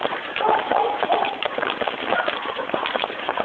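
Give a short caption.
Footsteps on brick paving as a person walks a dog on a leash.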